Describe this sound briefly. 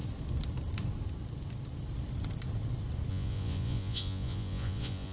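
Wood fire burning in a fireplace: a steady low rumble with frequent, irregular sharp crackles and spits.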